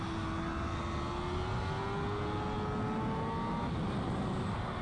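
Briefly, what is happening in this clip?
2018 Kawasaki ZX-6R's inline-four engine running at high revs on a racetrack.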